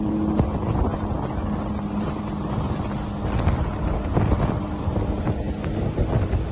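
Towing watercraft's engine running at a steady hum at speed, under loud rushing water from the churning wake and wind buffeting the microphone.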